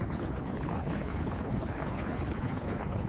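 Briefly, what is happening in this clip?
Steady rush of a fast passenger speedboat running at speed on open water, with wind buffeting the microphone and no distinct engine pitch standing out.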